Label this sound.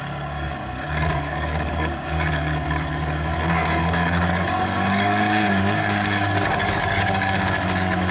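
boat engine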